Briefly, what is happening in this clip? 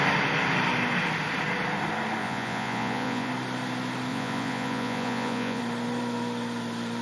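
Yamaha SuperJet stand-up jet ski's two-stroke engine running under throttle.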